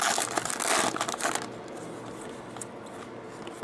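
A foil trading-card pack being torn open and crinkled, loudest in the first second and a half. After that comes a quieter rustle as the cards are handled.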